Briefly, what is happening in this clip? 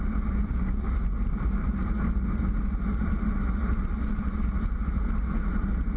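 Steady wind rumble on a bike-mounted GoPro's microphone during a fast bicycle descent on asphalt, with tyre noise from the road.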